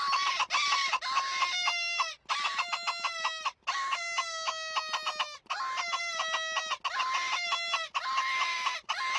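A Fan Collector Calls Double Talk predator call in use: a cottontail rabbit distress call blown in repeated falling squeals, trading off with a bellows squirrel barker's raspy barking, the squirrel answering the rabbit as a lure for coyotes.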